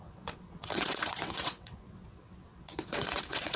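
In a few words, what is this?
plastic bag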